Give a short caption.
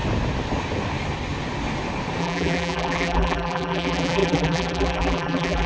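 Passenger train coach of the Dhauli Express running at speed.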